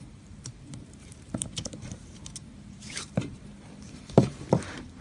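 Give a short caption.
Slime in a plastic tub being pressed and turned out, making scattered small sticky clicks and wet pops.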